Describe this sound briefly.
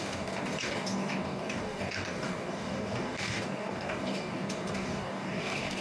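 Scattered light clicks and taps of small makeup items being picked up and handled on a table.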